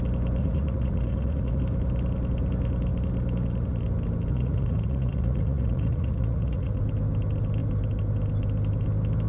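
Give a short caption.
Beechcraft Bonanza's single piston engine and propeller running steadily at low power, heard inside the cabin, while the plane taxis onto the runway and lines up for takeoff.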